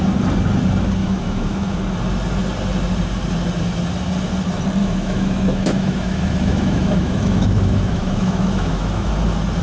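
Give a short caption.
Diesel engine of a Kobelco hydraulic excavator running with a steady drone.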